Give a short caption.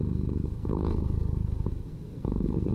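A domestic cat purring.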